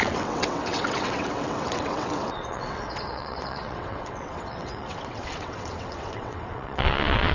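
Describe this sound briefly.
Outdoor ambience by open water that changes with each cut.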